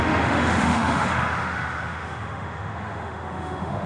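Road traffic: a vehicle's tyre and engine noise fading away, then swelling again near the end as the next car approaches.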